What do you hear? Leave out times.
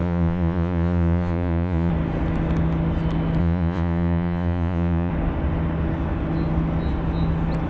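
An engine running steadily at a constant pitch, a low, even drone.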